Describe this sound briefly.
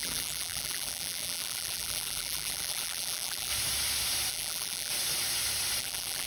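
Flour-coated squid rings deep-frying in a saucepan of hot oil.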